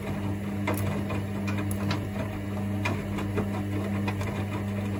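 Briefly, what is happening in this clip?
Hoover DynamicNext front-loading washing machine spinning its drum at a steady speed during the main wash: a steady motor hum with scattered clicks.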